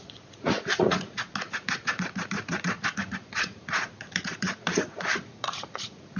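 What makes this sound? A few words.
sponge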